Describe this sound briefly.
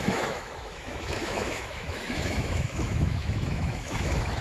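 Small waves lapping on a gravel shore, with wind buffeting the microphone.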